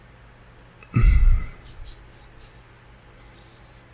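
A man sighing into a close microphone about a second in, the breath hitting the mic, followed by a few faint clicks and rustles.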